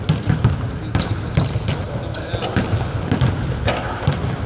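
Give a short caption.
Several basketballs bouncing on a hardwood court in a large empty arena, a steady irregular patter of thuds, with short high sneaker squeaks in between.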